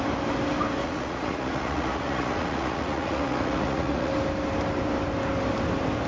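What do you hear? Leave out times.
Steady drone of heavy dockside machinery, with a faint steady hum running through it and no knocks or sudden events.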